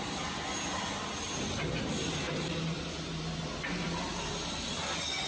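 Heavy steel pipe rumbling on the steel rollers of a motorised pipe turning rotator. A low motor hum comes and goes, with a few sharp metal knocks.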